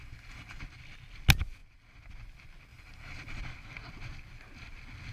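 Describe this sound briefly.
Mountain bike rolling over bumpy snow-covered ground.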